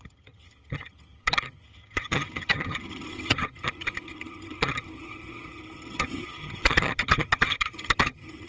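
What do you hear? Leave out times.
Dirt bike engine running and revving up and down.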